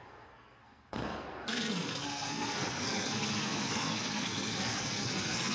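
A sudden thump about a second in as an R/C monster truck lands, then its motor revving up and down and its tyres scrubbing on the concrete floor as it spins in circles.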